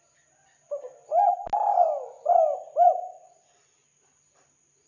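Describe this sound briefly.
Spotted dove cooing: five phrases of about four rolling coos each, with short pauses between phrases.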